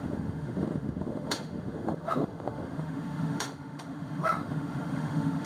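About six sharp, irregularly spaced hammer blows on a chisel splitting a steel bar in a vise, some with a brief metallic ring, over the forge's steady low running.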